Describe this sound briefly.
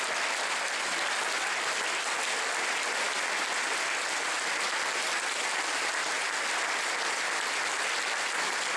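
Theatre audience applauding steadily, a dense, unbroken ovation of many hands clapping at once.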